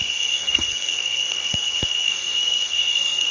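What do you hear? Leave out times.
Steady, shrill chorus of forest insects, several high tones held without a break.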